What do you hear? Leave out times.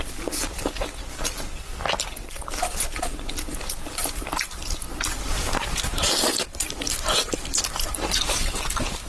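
Close-miked eating of braised pork: wet chewing, biting and mouth smacks, with irregular short clicks throughout.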